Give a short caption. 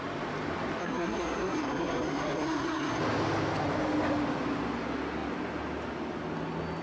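A motor vehicle with a heavy engine drone passing by.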